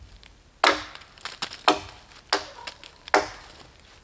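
Four chops of a Condor Pack Golok into a thin dead wooden pole, each a sharp crack with a brief ring after it, the first and last the hardest.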